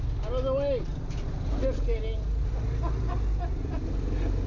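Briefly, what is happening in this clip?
Motorcycle tricycle's engine running steadily, heard from inside the sidecar cab with road rumble. Short voice-like calls rise above it a few times.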